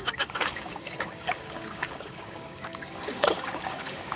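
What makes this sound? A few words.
fishing reel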